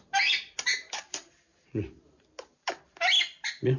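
Rainbow lorikeet giving harsh, screechy squawks: one just after the start, a quick run of short sharp calls around a second in, and another squawk about three seconds in.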